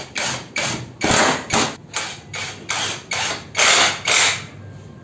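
Cordless impact driver driving screws into wood in a dozen or so short bursts, about two a second.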